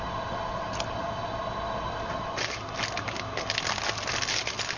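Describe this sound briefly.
Plastic instant-ramen packets being handled and torn open.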